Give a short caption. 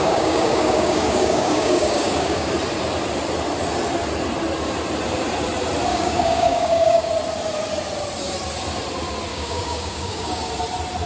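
Keihan 7200 series electric train entering an underground station and braking. A loud running rumble comes first.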